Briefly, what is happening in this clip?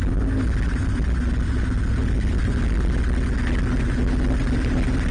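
Motorcycle engine running steadily at road speed, picked up by a microphone on the moving bike, under a loud, continuous low rumble.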